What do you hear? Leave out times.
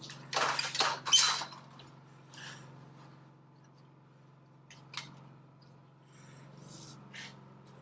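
Aluminum sheet metal being handled and worked by hand: a few short rustling and scraping noises.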